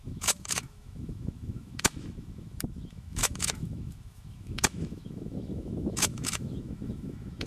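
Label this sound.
airsoft shotgun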